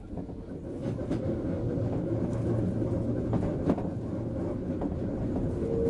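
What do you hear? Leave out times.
Running noise heard inside a Toei 5300-series commuter train car at speed: a continuous rumble of wheels on rail with repeated clicks from the rail joints.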